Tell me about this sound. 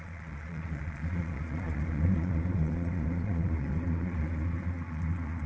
Soundscapes > Nature
An Intensifying Storm with Thunder, Rain and Birds (Somerset, England)
An intensifying storm recorded in Somerset, England on the morning of September 7th, 2025 using a Google Pixel 9a phone. I want to share them with you here.
birds, field-recording, lightning, nature, rain, storm, thunder, thunderstorm, weather